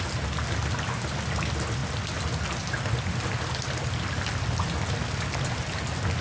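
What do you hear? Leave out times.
Steady summer rain falling.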